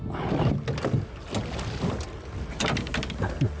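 Scattered knocks and clicks of gear being handled on a fishing boat's deck, with a few short breaths or vocal sounds in the first second.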